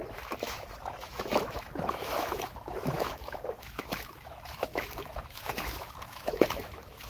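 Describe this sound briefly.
Irregular water lapping and splashing with wind rumbling on the microphone.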